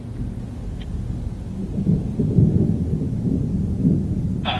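Low rolling rumble of thunder, swelling from about one and a half seconds in and rolling on unevenly.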